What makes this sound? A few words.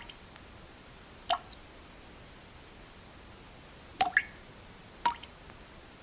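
water drip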